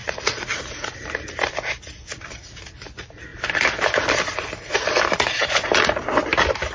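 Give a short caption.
Paper crinkling and rustling as a folded mini poster is opened and unfolded by hand.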